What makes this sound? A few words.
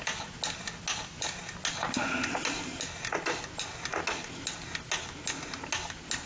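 hand pump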